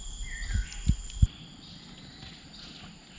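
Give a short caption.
Steady high chirring of insects in the surrounding forest.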